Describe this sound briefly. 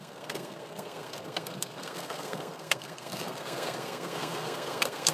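Hail and heavy rain pelting a pickup truck, heard from inside the cab: a steady hiss of downpour scattered with sharp, irregular clicks of hailstones striking the body and glass.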